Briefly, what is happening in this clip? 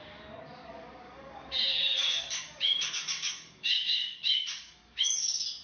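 White-rumped shama and greater green leafbird giving rattling, chattering calls: bursts of sharp high notes with quick runs of repeated notes. These are the kretekan calls played to provoke caged songbirds into answering.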